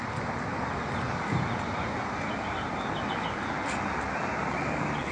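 Steady street traffic noise from cars on the road, a continuous even rumble with no distinct events.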